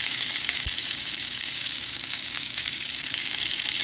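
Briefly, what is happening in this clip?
A5 Wagyu steak sizzling in hot oil in a frying pan as its edges are seared, held in tongs.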